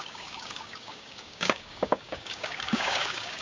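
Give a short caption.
Water sloshing and splashing as hands scrub raw whole chickens in a large aluminium pot of water, in irregular swells, with a few sharp knocks in between.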